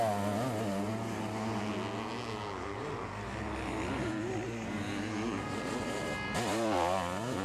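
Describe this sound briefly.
Sidecar motocross outfits' engines revving hard as they race on the dirt track, the pitch rising and falling with throttle and gear changes.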